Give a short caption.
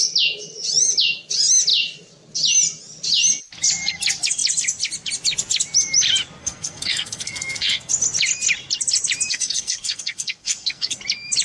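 Bird-lure recording of small songbird calls, Javan ciblek (bar-winged prinia) and kolibri (sunbird), used to draw small birds in.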